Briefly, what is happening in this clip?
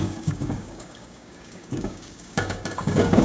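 Seasoned potato quarters tumbling out of a stainless steel bowl into a metal roasting pan, with knocks and clinks of the metal.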